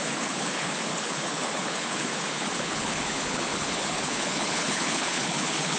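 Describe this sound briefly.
Cautley Spout waterfall: a mountain beck cascading over rocks, heard as a steady rush of water.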